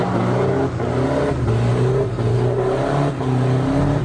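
Off-road Troller 4x4's engine revving as it ploughs through deep muddy water, the revs rising and falling over a wash of noise.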